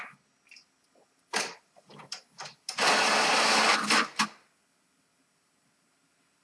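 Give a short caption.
Epson WorkForce WF-3540 inkjet printer starting a test print.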